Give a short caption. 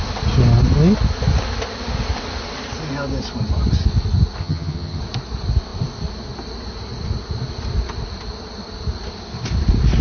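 Russian honey bees buzzing around an open hive while comb frames are lifted and handled, with uneven low rumbles and bumps from the handling.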